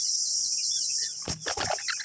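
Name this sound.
bird chicks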